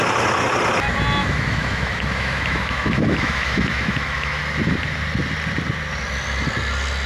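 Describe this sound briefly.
A military troop-carrier truck's engine running steadily, with low hum.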